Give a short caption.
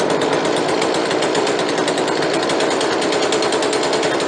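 Poulan two-stroke chainsaw engine running steadily at a fast idle while its carburetor is being adjusted with a screwdriver, the idle screw turned up high and the low-speed mixture screw set a turn and a half out.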